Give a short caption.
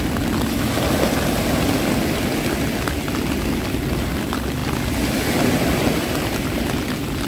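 Ocean surf.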